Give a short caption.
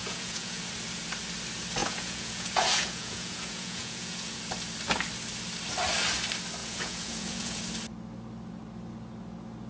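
Fried potatoes sizzling in a hot frying pan as a spatula scrapes them out, with several short scrapes over the hiss.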